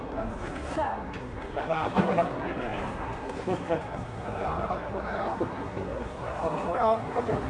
三重果菜市場, Sanchong Dist., New Taipei City - Fruits and vegetables wholesale market
Fruits and vegetables wholesale market, Traffic Sound
Sony Hi-MD MZ-RH1 +Sony ECM-MS907